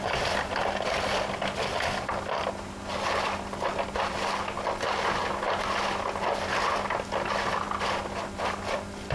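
Popcorn being tossed and mixed by a gloved hand in a disposable aluminium foil pan: continuous irregular rustling and scraping of popcorn against the foil.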